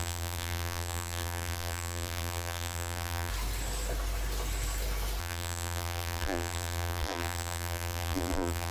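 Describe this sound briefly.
Spiced stock boiling in a pressure cooker pot, with a steady bubbling hiss.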